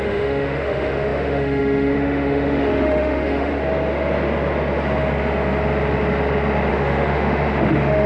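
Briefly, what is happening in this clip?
Mustang skid-steer loader's engine running steadily, its pitch wavering slightly as the loader drives and lifts its bucket.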